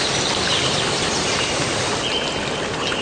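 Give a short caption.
Steady rushing sound of flowing water, like a stream, at an even level.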